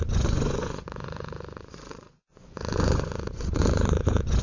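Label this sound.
cat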